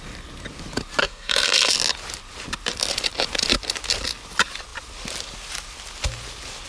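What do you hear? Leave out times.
Spade digging into soil and roots.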